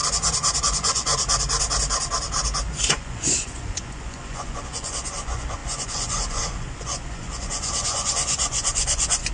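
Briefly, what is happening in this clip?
Sharpie felt-tip permanent marker rubbing on a colouring-book page in quick back-and-forth strokes as an area is filled in, in stretches broken by short pauses.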